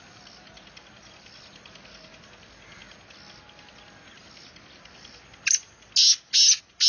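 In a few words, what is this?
black francolin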